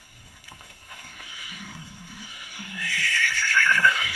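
A horse whinnying: one long, quavering call that grows loud about two and a half seconds in and wavers down in pitch as it ends.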